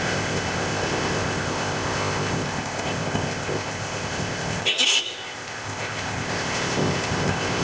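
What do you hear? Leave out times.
Motorcycle engine running steadily as it rides, its pitch stepping up or down a few times with speed.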